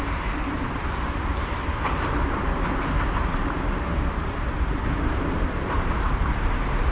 Binckhorst, Laak, The Netherlands - Saturday harbour ambience
A "quiet" saturday in the harbour.
Binaural recording (dpa4060 into fostex FR2-LE).
Binckhorst Mapping Project.